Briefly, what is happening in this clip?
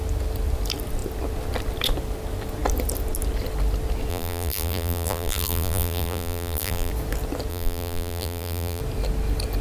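Close-up chewing and biting while eating okra stewed with meat in tomato sauce, with rice, by hand, with scattered sharp wet mouth clicks. A faint steady hum runs underneath.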